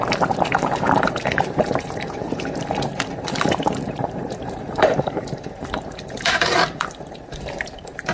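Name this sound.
boiling pot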